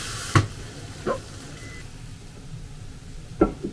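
Octopus fried rice sizzling in a frying pan, stopping abruptly about half a second in. A few faint light knocks follow against quiet room tone.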